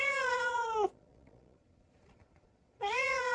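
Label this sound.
cat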